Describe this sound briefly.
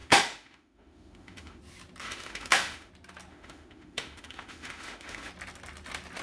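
Sharp clicks, knocks and short clattering rattles of a spring airsoft rifle's parts being handled and taken apart, the handguard and muzzle parts coming off, irregularly spaced.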